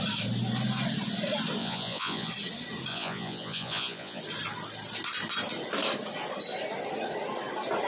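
Metal spatula scraping and clinking against a wide flat griddle as egg noodles are stir-fried over a steady sizzle, with a sharp clink about one and a half seconds in and a cluster of clinks between four and a half and five and a half seconds in.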